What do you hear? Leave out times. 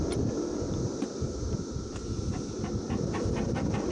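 Ride-on live steam miniature train running along its track, heard from aboard: a steady rumble of small wheels on rail with irregular clicking over the rail joints.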